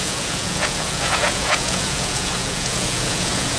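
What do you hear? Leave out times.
Steady sizzling hiss of meat frying on a flat-top griddle, played backwards.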